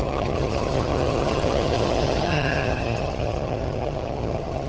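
Shallow sea surf washing and breaking over a rocky reef flat: a steady rush of water.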